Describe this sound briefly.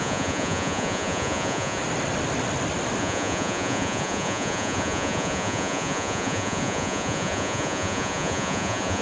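Steady forest background noise: an even rushing hiss with a constant high-pitched whine on top.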